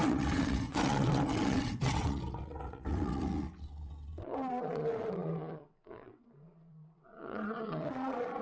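Lion roaring: a long, loud first roar with a deep rumble, then several shorter roars that fall in pitch, cut off abruptly near the end.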